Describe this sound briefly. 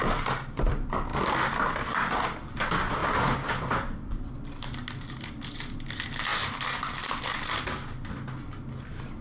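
Trading card packs torn open and their foil wrappers crinkling, in repeated bursts of rustling with short pauses, as the cards are handled.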